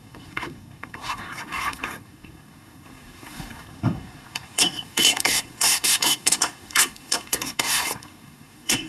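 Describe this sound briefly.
A spoon stirring coffee in a metal camp pot.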